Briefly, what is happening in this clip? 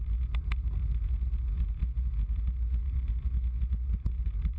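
Steady, loud wind rush buffeting the microphone of a bike-mounted camera on a fast road-bike descent.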